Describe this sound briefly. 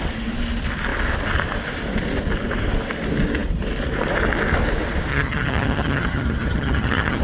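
Mountain bike rolling fast over a dry dirt trail: a steady crackling hiss from the tyres on loose dirt and gravel, with wind rumbling on the microphone.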